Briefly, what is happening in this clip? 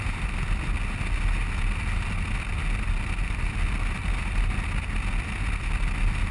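Steady road and wind noise of a vehicle cruising on a paved road, heard through a camera mounted on the outside of the door: a constant low rumble with a rushing hiss over it.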